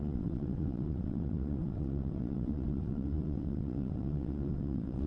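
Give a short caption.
Steady low rushing drone of a jet airliner's cabin in flight: engine and airflow noise heard from a window seat, unbroken throughout, with a faint steady high whine above it.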